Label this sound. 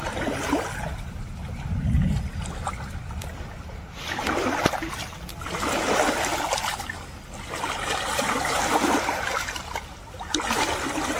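waves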